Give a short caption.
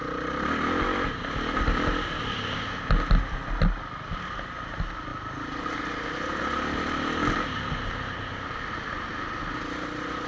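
Honda CRF450 four-stroke single-cylinder motocross bike heard from on board, its engine revving up and down as it is ridden around a dirt track.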